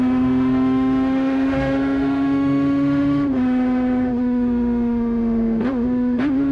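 Motorcycle engine running at a steady cruising speed, a constant drone with short clicks and small dips in pitch about three and six seconds in.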